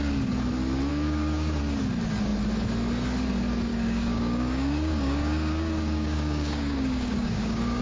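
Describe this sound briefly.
Snowmobile engine running steadily, its pitch dropping and climbing back several times as the throttle is eased off and opened again.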